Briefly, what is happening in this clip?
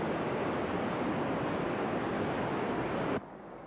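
Loud, steady hiss of an FM two-metre amateur radio receiver with no signal coming through, between transmissions.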